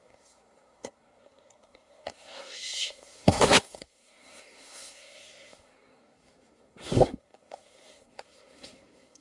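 Handling noise on a phone's own microphone as the phone is fumbled into snow: a scraping rub, then a heavy thud about three seconds in and another about six and a half seconds in, with a few small knocks between.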